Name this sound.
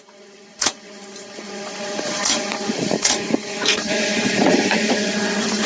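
nail gun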